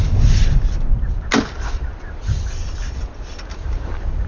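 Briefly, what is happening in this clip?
Roof-rack awning on a Jeep being swung open: a low rumbling rush of fabric and air.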